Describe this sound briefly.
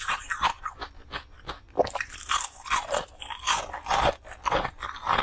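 Close-miked crunching of waffle-shaped ice pieces being bitten and chewed, many crunches one after another.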